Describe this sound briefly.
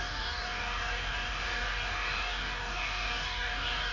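Handheld electric heat gun running steadily, its fan blowing a hiss of hot air over a dent in a car's steel fender panel, with a steady motor hum.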